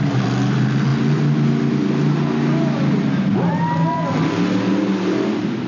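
Monster truck engine running loud and revving steadily while the truck drives over a crushed car, with a short bang near the end.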